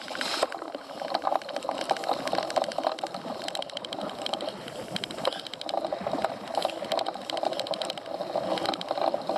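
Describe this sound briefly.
Riding noise of a cyclocross bike at race speed: tyres and frame rattling over rough off-road ground with air rushing over the microphone.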